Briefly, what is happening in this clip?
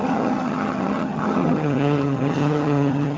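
Autocross race car engines revving hard, their pitch rising and falling over and over as the cars accelerate and lift through the turns.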